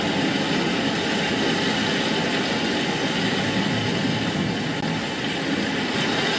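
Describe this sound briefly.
Rushing river water from a wildlife film's soundtrack, played over loudspeakers in a hall: a steady rush.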